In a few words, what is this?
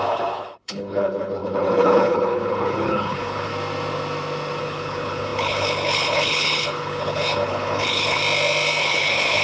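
lathe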